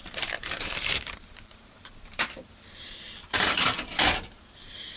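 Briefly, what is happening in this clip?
Plastic model-kit sprues and their bag being handled: a run of light clicks and rustles.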